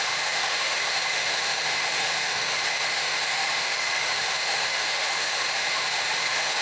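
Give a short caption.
Benchtop mini mill running with a steady gearhead and motor whine while a flycutter held in a 3D-printed PLA collet takes a facing pass across aluminium.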